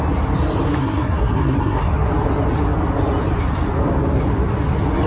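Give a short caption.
Steady outdoor background noise with a low rumble and a few faint bird chirps.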